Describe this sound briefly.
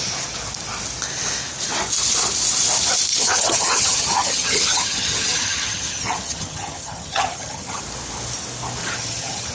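A Greater Swiss Mountain Dog and another dog play-fighting right at the phone: scuffling, bumps and short dog vocal sounds.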